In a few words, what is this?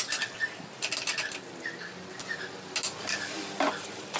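wooden chair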